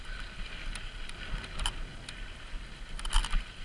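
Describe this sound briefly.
Mountain bike descending a dry, rocky dirt trail: a steady rush of tyre noise, with frequent rattles and sharp knocks as the bike hits bumps and rocks.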